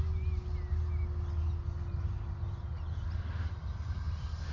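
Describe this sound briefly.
A distant E-flite Cirrus SR22T electric RC plane in flight: its motor and propeller make a faint steady hum that sinks slightly in pitch as it passes, over a steady low rumble.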